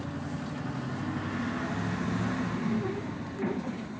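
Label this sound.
bus engine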